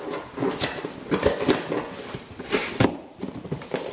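Cardboard shipping box being torn open by hand: a run of irregular ripping and crackling as the flaps are pulled apart.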